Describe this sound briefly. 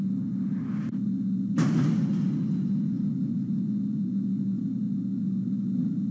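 Unexplained boom heard across the region, picked up indoors by a home camera's microphone.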